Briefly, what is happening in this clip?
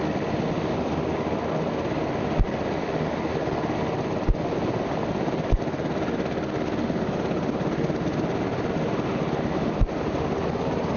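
Sikorsky SH-60K Seahawk helicopter's twin turboshaft engines starting up: a steady turbine rush and whine while the main rotor begins to turn and gathers speed. A few brief low thumps stand out now and then.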